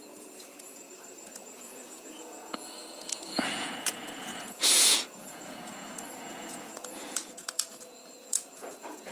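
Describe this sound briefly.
Hands handling a smartphone while its back cover is being worked loose: faint scraping and a few small clicks.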